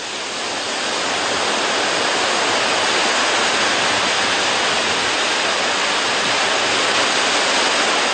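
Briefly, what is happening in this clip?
Surf breaking on a sandy beach.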